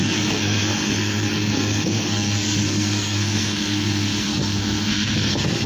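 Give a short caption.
Tractor engine running steadily at working speed while making haylage.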